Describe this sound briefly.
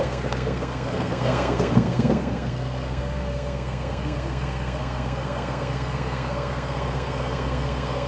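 JCB tracked excavator's diesel engine running steadily at a constant pitch.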